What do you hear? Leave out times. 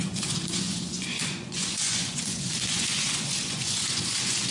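A bundle of rose stems and leaves rustling and crackling as they are handled.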